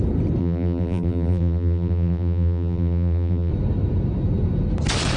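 Airliner cabin noise on the approach: a steady low rumble of engines and airflow heard from a window seat. About four and a half seconds in, a much louder rushing hiss cuts in suddenly.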